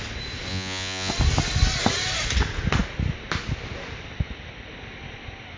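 Handling noise as a kitten is picked up and set back down on a wooden floor: rustling and soft bumps, with sharp clicks about two and a half and three seconds in.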